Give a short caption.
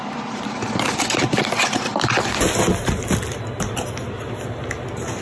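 Cardboard box and plastic packaging being handled and opened: crinkling and rustling with many sharp clicks, crackles and tearing.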